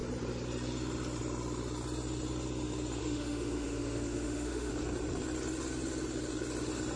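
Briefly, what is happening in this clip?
Hummer truck's engine running while the truck fords a river almost fully submerged, breathing and exhausting through a raised snorkel pipe.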